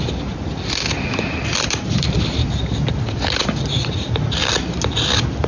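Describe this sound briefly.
Carving knife whittling dry linden wood.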